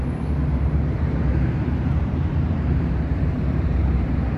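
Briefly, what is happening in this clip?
Street traffic.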